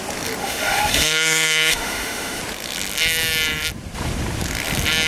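Female northern elephant seal calling three times, each call a drawn-out bawl of about a second, roughly two seconds apart. The calls are a mother's threat call, warning a nearby bull to keep away from her pup.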